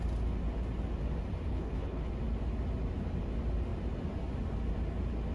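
Semi truck's diesel engine running as the rig pulls forward slowly, a steady low rumble heard from inside the cab.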